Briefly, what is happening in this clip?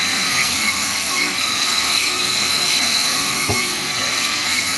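Vertical band sawmill running and cutting wood: a steady hissing noise with a thin high whistle, and a few knocks.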